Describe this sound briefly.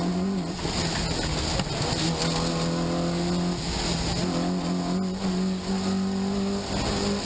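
Peugeot 205 GTI rally car's four-cylinder engine heard from inside the cabin.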